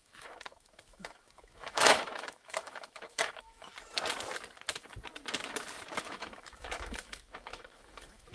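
Plastic sheeting over a tent crinkling and rustling as it is handled and tied down with rope. There is a loud rustle about one and a half seconds in and a longer stretch of rustling a couple of seconds later.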